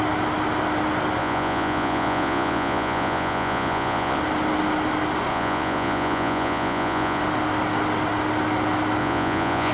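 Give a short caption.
KTR8000 diesel railcar idling at a station platform: a steady engine drone with a constant hum.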